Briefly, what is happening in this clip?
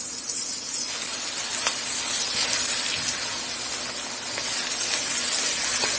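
Diced mixed vegetables sizzling as they fry in curry and oil in a pot on medium heat, stirred with a wooden spatula.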